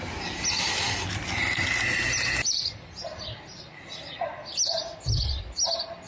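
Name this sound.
bird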